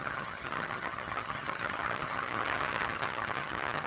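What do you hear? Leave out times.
Wind rushing over the phone's microphone on a moving motorcycle, a steady gusty noise with the engine running underneath.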